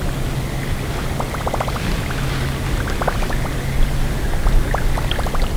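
Spinning reel being cranked to retrieve a cast topwater lure across stream water, with a faint gurgling haze and several short runs of quick, light clicks.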